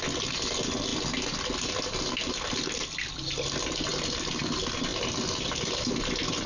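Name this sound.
running water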